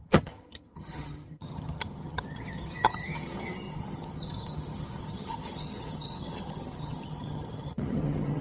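A single sharp air rifle shot just after the start, followed after a cut by woodland birds chirping and singing over a steady outdoor background.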